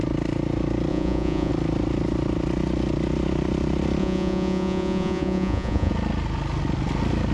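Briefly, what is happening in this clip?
Yamaha WR450F's single-cylinder four-stroke engine running while the bike is ridden, heard close up from the rider's position.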